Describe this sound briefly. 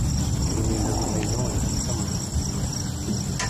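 Crickets chirping in a steady, high-pitched pulsing chorus.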